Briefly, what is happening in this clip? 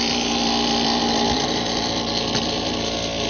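Homemade three-phase brushless DC motor running steadily, spinning a small propeller that pushes a toy air boat.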